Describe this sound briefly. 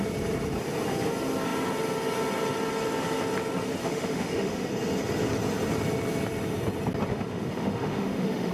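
Ride-on scale railroad train pushing a wedge snow plow through snow and ice, a loud steady rush of noise that the ice on the rail and on the snow crust makes very noisy.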